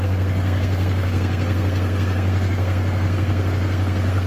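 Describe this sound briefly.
Two short sharp sounds.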